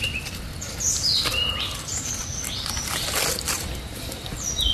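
Short high bird chirps come several times over a quiet forest background, with faint rustles and crackles of dry leaf litter and twigs as mushrooms are cut and handled.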